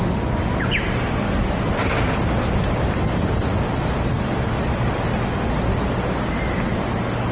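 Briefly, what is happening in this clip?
Wind rustling through the treetops, with small birds chirping over it in short, high notes that repeat again and again, and a few sharper, louder calls.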